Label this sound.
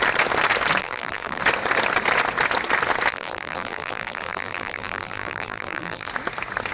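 applause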